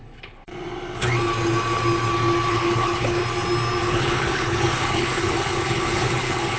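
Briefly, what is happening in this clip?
Pink KitchenAid Artisan tilt-head stand mixer with a wire whisk.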